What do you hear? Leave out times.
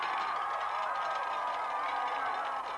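Thousands of washed plates toppling in rows like dominoes, a continuous dense clatter, with a crowd cheering and shouting over it.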